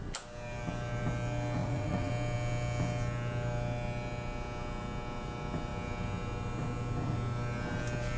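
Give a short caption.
Corded electric hair clippers running with a steady buzz as they cut a man's hair around his ears.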